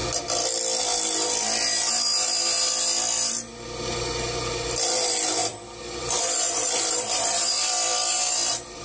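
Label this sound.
bench grinder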